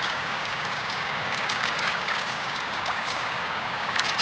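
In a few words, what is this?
stream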